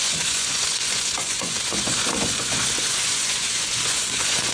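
Sliced onions, capsicum and green chilli sizzling in hot oil in a frying pan, a steady hiss. A wooden spatula scrapes and knocks against the pan now and then as the vegetables are stirred.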